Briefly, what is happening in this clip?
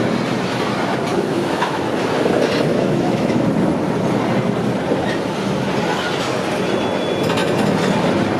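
Freight train of covered hopper wagons rolling past close by: a steady loud rumble and clatter of steel wheels on rail. Brief wheel squeals sound a couple of times.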